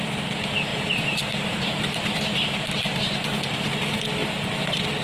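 Scattered light clicks and taps over a steady low hum, with a few short high chirps, like small birds, about half a second in and near the end.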